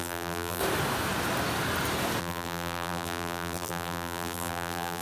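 Steady street traffic noise from motorbikes on the road, with a few faint light clicks.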